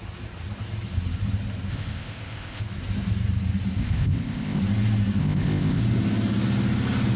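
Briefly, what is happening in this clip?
Chevrolet 6.2-litre V8, fitted with long-tube headers and dual 3-inch Magnaflow exhaust with an X-pipe, running on a chassis dyno.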